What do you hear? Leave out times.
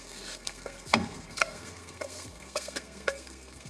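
Wooden spatula scraping and knocking inside a pressure cooker pot as cooked split chickpea dal is scooped out, with several sharp clicks spread through. Underneath, a faint sizzle from the tadka in the pan on the gas.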